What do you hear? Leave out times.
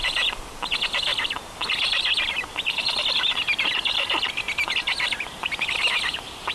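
Black stork chicks calling in rapid, chattering bursts, almost without pause, begging as the parent bends its bill down to feed them.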